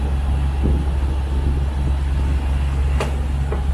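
A sailboat's inboard engine running at a steady speed, a low, even drone, with a single light click about three seconds in.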